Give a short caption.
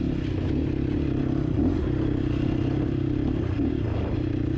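Crossfire HJ250 dirt bike's engine running at low speed on a rough dirt track, its note rising and falling with the throttle. Short clattering knocks come from the bike jolting over stones and ruts.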